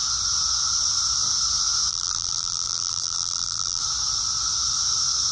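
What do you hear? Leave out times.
Chorus of 17-year periodical cicadas: a loud, continuous high buzzing drone with a lower steady tone beneath it, swelling and easing only slightly.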